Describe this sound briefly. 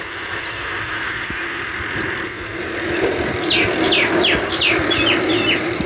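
Grey francolin chicks peeping: two runs of short, high, thin peeps that slide downward in pitch.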